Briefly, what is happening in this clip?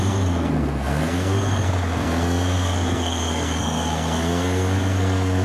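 Off-road 4x4's engine running at low revs, its pitch dipping and rising a few times.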